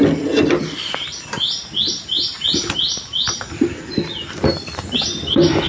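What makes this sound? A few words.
bird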